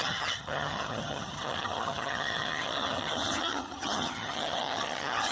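Radio-controlled buggies and trucks running on a dirt track: a steady rush of motors and tyres on dirt, with a few faint short whines.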